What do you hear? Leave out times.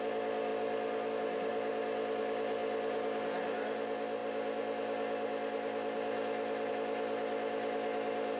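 OBI crank punch press running idle between strokes, its motor and flywheel giving a steady, loud hum with several pitched tones.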